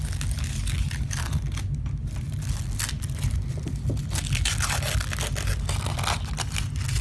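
Brown paper wrapper being ripped and peeled by hand off a rolled beeswax candle, a run of irregular paper tears and crinkles.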